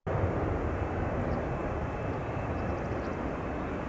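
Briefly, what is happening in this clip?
Jet airliner engines rumbling across the airfield. The sound fades out.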